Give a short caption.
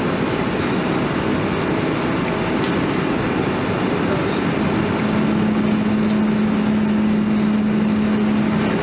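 Steady cabin rumble inside a Boeing 737-500 beside the wing, its CFM56-3 turbofans running at low power as the airliner rolls along the ground.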